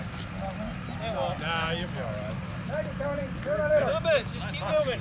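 Several men talking and calling out in the background, loudest about three and a half to four and a half seconds in, over a steady low rumble.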